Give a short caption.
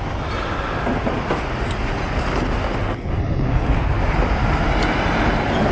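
City street traffic: a steady wash of passing motor vehicles.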